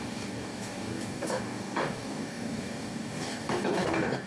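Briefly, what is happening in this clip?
A few light metallic clinks and knocks of metal objects being handled.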